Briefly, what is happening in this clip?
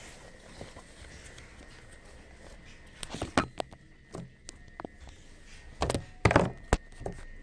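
Handling sounds of a fabric backpack and its zipper while a small zipper slider is being worked on: soft rustling and small clicks.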